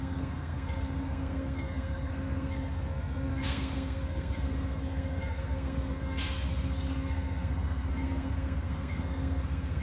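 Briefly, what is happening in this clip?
Amtrak GE Genesis diesel locomotive idling with the train standing in the station.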